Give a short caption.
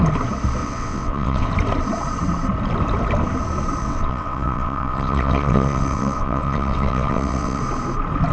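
Underwater sound of a surface-supplied diver breathing: exhaled air bubbling up in rumbling, gurgling rushes, with a steady hum carried through the water.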